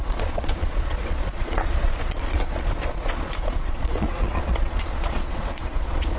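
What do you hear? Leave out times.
Close-miked chewing and wet mouth smacks of a person eating soft steamed buns, with many short clicks scattered throughout, over a steady low rumble.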